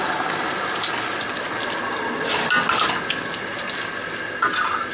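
Oyster mushrooms and onions sizzling in olive oil and wine in a stainless steel pot, stirred with a wooden spoon. The spoon knocks against the pot a few times, about halfway through and again near the end, each knock with a short ring.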